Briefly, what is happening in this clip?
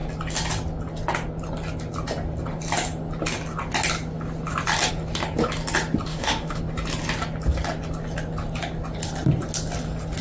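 A Jindo dog chewing a chicken-foot treat with its side teeth, with a run of crisp crunches of bone and skin.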